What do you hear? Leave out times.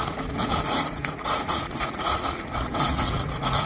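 A 1915 Bing gauge 1 live steam model locomotive running under steam with its wheels spinning free on a test stand: a steady hiss of steam leaking around the front cylinders, broken by rapid, uneven chuffs from the cylinders.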